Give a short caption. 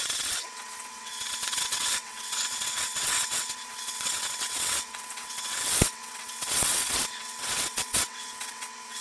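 Carbon-arc air gouger cutting out the old weld around a steel roller's end plate.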